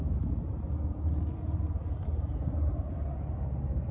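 Steady low rumble of a motor vehicle engine running nearby, with a brief hiss about two seconds in.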